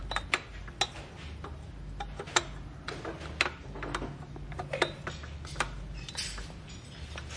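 Irregular metallic clicks and clinks of hands and tools working on an old Honda motorcycle engine, over a low hum.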